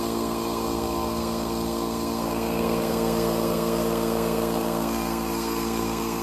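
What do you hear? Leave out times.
Milwaukee M12 cordless compressor running with a steady, even hum, pumping air into a new underground gas line to pressurise it for an air test.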